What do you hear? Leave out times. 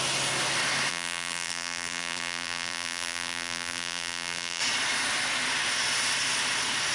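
Claas Jaguar forage harvester running steadily under load while chopping maize, its engine and chopper giving a dense, even drone with a steady low hum.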